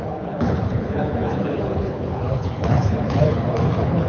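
A basketball bouncing a few times on a gym floor, with people talking in the background.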